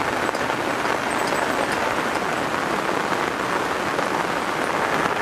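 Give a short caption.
Steady rain falling, an even hiss with no change in strength.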